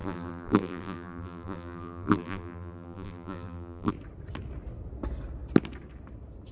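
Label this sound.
ball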